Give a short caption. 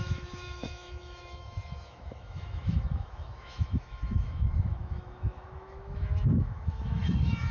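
Carbon-Z Scimitar RC flying wing's electric motor and propeller whining overhead, its pitch rising and falling as it makes passes and changes throttle. Low rumbling gusts of wind buffet the microphone again and again.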